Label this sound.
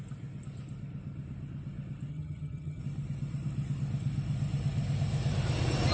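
train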